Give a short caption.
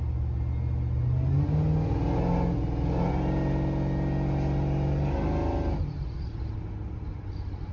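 Supercharged Chevy square-body pickup's engine heard from inside the cab.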